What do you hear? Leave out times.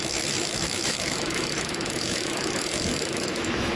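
Wind on the microphone and small waves lapping against an aluminium fishing boat's hull, with a faint steady hum underneath.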